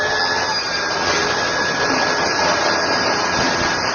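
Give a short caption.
Circular saw running at full speed as it cuts a corrugated aluminum roofing sheet: a loud, steady whine.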